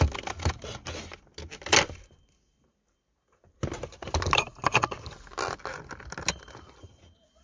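Plastic clicks and rattling from a wiring-harness connector and its wires being worked by hand behind a car's instrument cluster, with a sharp click about one and a half seconds in. After a short break, more clicking and rustling of the plastic and wires.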